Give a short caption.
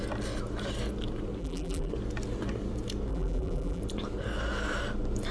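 Close-miked eating of spicy braised rabbit head: chewing, sucking and lip smacks, with many short wet clicks, over a steady low hum.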